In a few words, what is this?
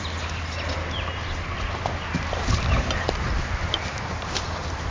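hooves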